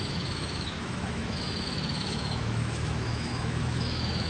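High-pitched animal calls: a thin, slightly falling note about a second long, coming back about every two seconds, with a faint rapid pulsing higher up. A low steady hum runs underneath.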